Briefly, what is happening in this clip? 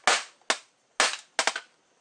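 Sharp clicks and clacks of small metal chainsaw carburettor and intake parts being handled and set down on a steel workbench.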